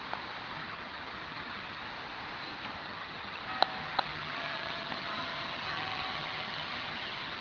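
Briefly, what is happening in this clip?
Croquet mallet striking balls.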